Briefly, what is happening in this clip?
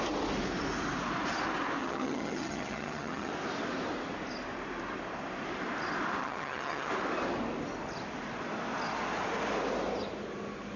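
A Tosaden streetcar running along a city street, heard from inside, with road traffic passing in a series of rising-and-fading swells of noise.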